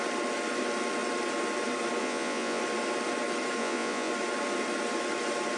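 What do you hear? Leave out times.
A small electric motor running at a steady speed with an even whine and hiss, its pitch unchanging: the powered cutter of a rose engine lathe at work cutting an ornamental pattern.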